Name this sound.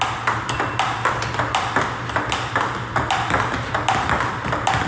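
table tennis ball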